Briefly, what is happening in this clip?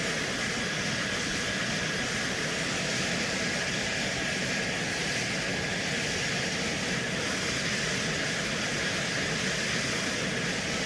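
Jet aircraft in flight: a steady engine drone with a faint high whine, holding level without change.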